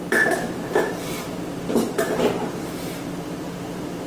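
A measuring cup knocking against the plastic bowl of a food processor as flour is tipped in: four sharp clacks, the last two close together, all within the first two and a half seconds.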